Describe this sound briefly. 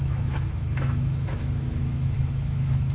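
A steady low mechanical hum.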